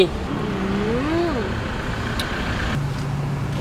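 A motor vehicle's engine running with a steady low hum that comes in about three seconds in, over a continuous outdoor traffic noise bed.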